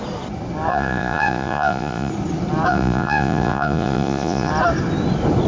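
Geese honking: a string of short, clipped calls, mostly in quick runs of three, over a low steady background rumble.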